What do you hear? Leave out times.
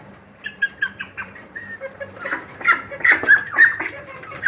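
Young poultry peeping in many short, high calls, with sharp taps and clicks of bills pecking at feed dishes.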